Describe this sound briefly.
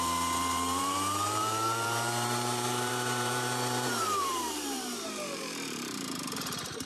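Small two-stroke engine of a backpack blower-spreader being pull-started.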